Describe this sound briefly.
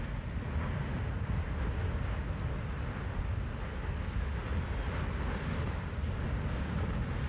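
Steady, deep roar from Kilauea's summit lava lake as gas bubbles up through spattering lava, mixed with wind buffeting the microphone.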